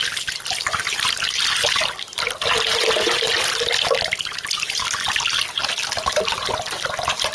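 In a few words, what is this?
pouring plaster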